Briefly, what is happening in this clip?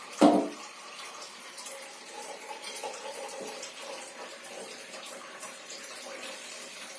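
Water running steadily.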